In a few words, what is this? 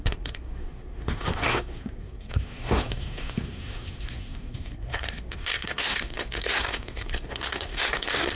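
card pack wrapper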